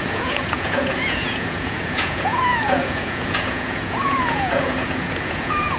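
Three-week-old Bengal kitten mewing: three short, thin mews about a second and a half apart, each rising then falling in pitch.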